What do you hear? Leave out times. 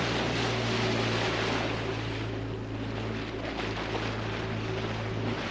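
Small outboard motor on an inflatable dinghy running steadily under way, a low even engine hum under a loud rushing hiss.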